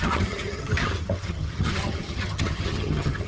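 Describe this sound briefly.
Footsteps on a hiking trail.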